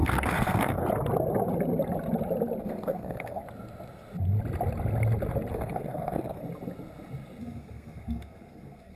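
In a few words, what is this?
scuba bubbles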